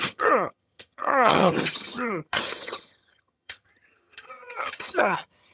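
A person's voice making fight noises for toy action figures: strained groans and grunts that slide down in pitch, with a hissing burst in the middle and a couple of sharp knocks near the start and about two-thirds of the way through.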